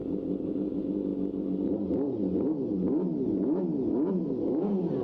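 Carbureted Honda CBR inline-four motorcycle engine idling steadily, then revved up and down in quick throttle blips about twice a second. It is running on a freshly repaired carburetor that previously would not hold idle.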